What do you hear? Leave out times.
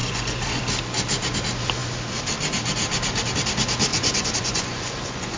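Colorless blender pencil rubbing over coloured-pencil layers on paper in quick back-and-forth strokes, blending the colours together; the scratching comes in several runs with short pauses between them.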